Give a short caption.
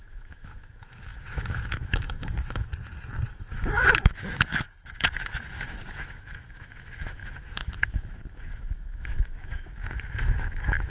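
Wind rushing hard over the microphone and the wingsuit's fabric in freefall flight, a loud, low, gusting rush with sharp flapping spikes.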